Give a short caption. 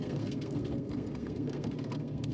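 Onboard the Ecotricity Greenbird wind-powered land yacht at speed: loud wind rush and tyre rumble with a fast rattling from the cockpit.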